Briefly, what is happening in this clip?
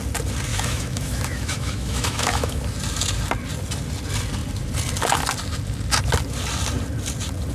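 A soft, dry sand-cement chunk being crushed and crumbled by hand. Grainy crunching and crackling runs throughout, broken by a few sharper snaps as pieces break off.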